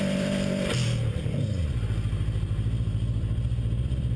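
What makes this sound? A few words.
car engine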